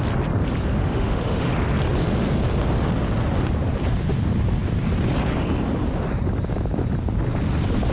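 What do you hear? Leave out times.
Heavy wind noise buffeting the microphone of a skier's action camera during a fast downhill run, a steady loud rush strongest in the low end.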